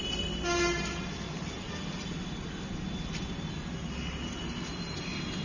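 Steady low rumble of road traffic, with one short toot of a vehicle horn about a second in.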